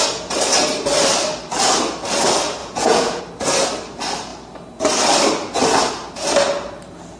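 Red plastic cups being slid quickly back and forth across a wooden floor, a run of short scraping swishes that stops near the end.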